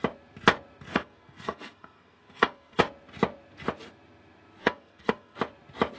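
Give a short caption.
Kitchen knife chopping a carrot on a wooden cutting board.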